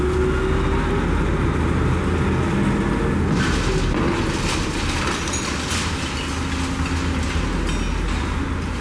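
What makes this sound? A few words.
crane engine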